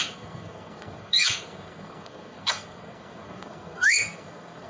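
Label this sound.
parrot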